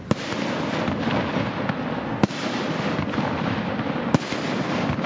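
Fireworks display: three sharp bangs of mortar-fired aerial shells, about two seconds apart, over a continuous dense crackle.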